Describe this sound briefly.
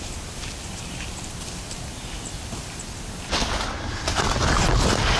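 Footsteps on a dirt trail strewn with dry leaves.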